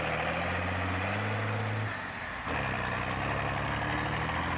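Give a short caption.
Heavy off-road truck engines revving hard in mud, the pitch climbing and falling again and again as the drivers work the throttle.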